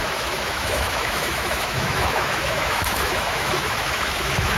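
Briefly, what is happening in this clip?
Shallow rocky creek flowing with a steady rush of water.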